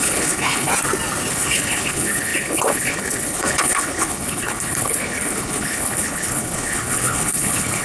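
Light clicks and knocks of a blender's plastic housing and parts being handled and fitted together, the sharpest pair about three and a half seconds in. Birds chirp faintly in the background.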